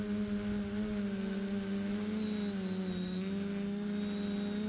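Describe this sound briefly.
A multirotor drone's propellers and electric motors humming steadily, heard loud from its onboard camera.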